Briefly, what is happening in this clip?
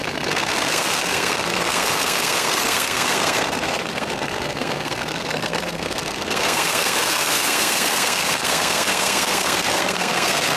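Mitsubishi Lancer Evolution VII's turbocharged four-cylinder engine accelerating hard.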